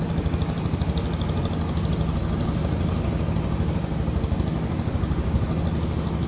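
Small lake boat's engine running steadily, a low even hum, with a faint high rapid pulsing over it that fades out about two and a half seconds in.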